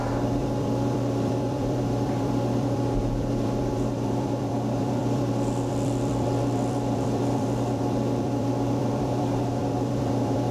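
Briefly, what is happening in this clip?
CNC vertical milling machine running its program: a steady low machine hum while it moves a marker over paper.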